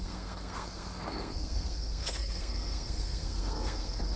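Outdoor ambience: a steady high insect trill comes in about one and a half seconds in, over a low rumble, with two short sharp clicks, one near the middle and one near the end.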